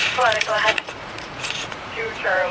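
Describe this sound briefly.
Short, indistinct voice sounds, some rising in pitch.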